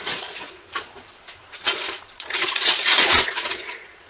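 Empty plastic gummy-bear bag crinkling and rustling as it is handled, in a few short spells, loudest about two and a half seconds in.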